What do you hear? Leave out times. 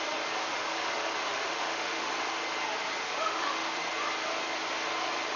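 Many indistinct voices murmuring over a steady background noise, with a constant low hum throughout.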